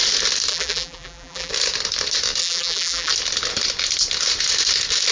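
A bag of grape marshmallows crinkling and rustling as hands work to open it, with a short pause about half a second in.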